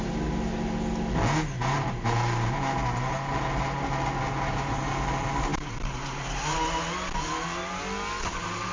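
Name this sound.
rally car engine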